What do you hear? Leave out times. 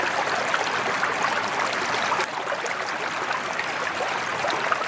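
Steady splashing of a sheet-flow spillway waterfall pouring into a koi pond.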